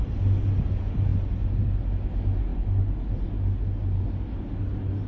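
Low rumble of a Norfolk Southern autorack freight train receding after passing, fading slowly.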